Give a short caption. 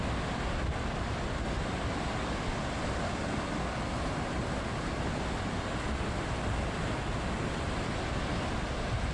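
Small surf breaking and washing up a flat sandy beach: a steady rush of water that swells a little now and then.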